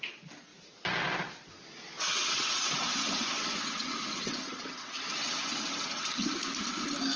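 Water running steadily for about five seconds, starting about one and a half seconds in and stopping near the end, after a brief louder noise about half a second in.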